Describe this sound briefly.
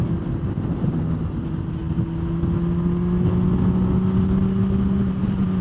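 Honda CBR600RR inline-four engine running at highway speed over wind rush.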